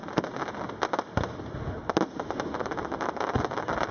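Aerial fireworks display: many shell bursts going off in quick, irregular succession over a continuous crackle of bursting stars.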